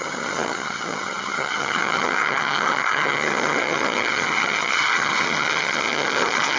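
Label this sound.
jet airliner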